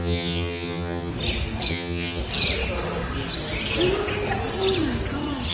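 Small birds chirping: short, high, falling calls repeated every half second or so, over faint distant voices.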